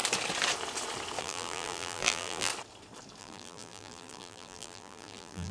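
Sliced beef and onions cooking in red wine and water in a pot, a sizzling hiss with scattered small pops. About two seconds in it cuts off sharply to a much fainter hiss.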